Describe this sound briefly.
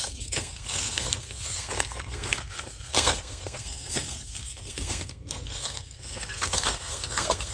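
Thin plastic tablecloth rustling and crinkling as it is handled and unfolded, with scattered light taps.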